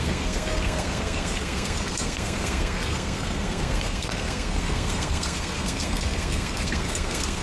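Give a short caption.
Steady rain falling, with many separate drops ticking close by on wet surfaces.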